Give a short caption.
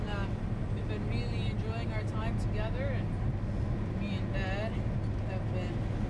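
Steady low drone of a semi-truck's engine and road noise inside the cab, with a voice talking on and off over it.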